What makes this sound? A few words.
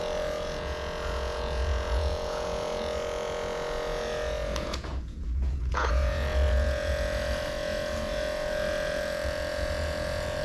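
hair clippers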